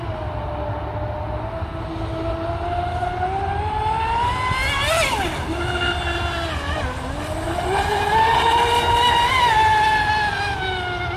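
Brushless electric inboard motor (MBP 4055, 1740KV) of a radio-controlled scale F1 tunnel boat whining at speed. Its pitch climbs steadily to about halfway, dips briefly, then climbs again and is loudest past the middle, easing off near the end as the boat is throttled and steered around the lake.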